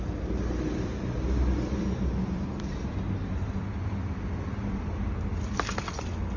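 Steady low rumble of background traffic. A quick run of sharp clicks comes about five and a half seconds in.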